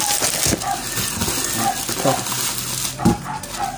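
Plastic bubble-wrap packaging rustling and crinkling as a parcel is handled and lifted out of a cardboard box, with a single sharp thump about three seconds in.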